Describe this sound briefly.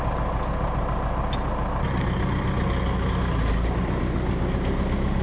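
Diesel engine of a small cab-over crane truck running as the truck drives, heard from its load bed, a steady low throb with road noise.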